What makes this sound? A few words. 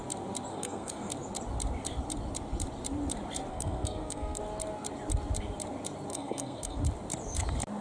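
clock escapement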